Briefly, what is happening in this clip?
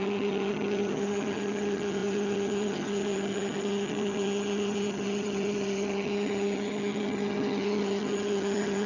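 Roborock S5 robot vacuum running on carpet: a steady motor hum from its suction fan and brushes.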